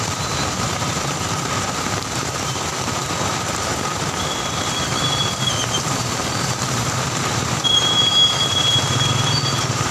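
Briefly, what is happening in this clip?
Heavy rain hissing steadily on a wet road, mixed with the engines of slow-moving cars and motorcycles in traffic.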